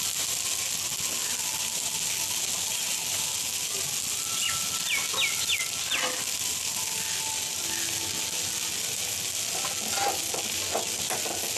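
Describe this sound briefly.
Shredded cabbage and onion sizzling steadily in a hot steel wok, a constant high hiss.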